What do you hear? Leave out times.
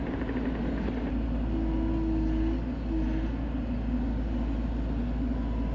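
Bobcat E42 mini excavator's diesel engine and hydraulics running while it digs a trench, a steady rumble with a pitched hum that swells and fades as the arm and bucket work. A few sharp knocks of the bucket against dirt and stones.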